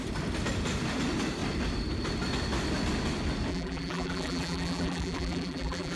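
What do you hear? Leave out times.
A long freight train of EWS bogie hopper wagons rolling past: a loud, steady rumble and clatter of wagon wheels on the rails.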